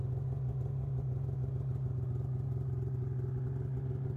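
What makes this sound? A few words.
snowmobile engine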